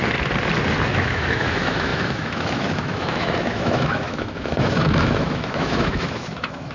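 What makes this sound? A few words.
chicken tractor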